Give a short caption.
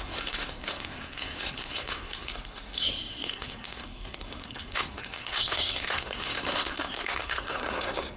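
Thin plastic jewellery packet crinkling and crackling as it is handled and opened.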